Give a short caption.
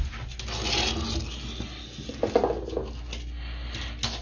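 A small fingerboard clattering and rolling on a ceramic sink: many sharp clicks and taps as the board lands and flips, between stretches of wheels and deck scraping over the glazed surface.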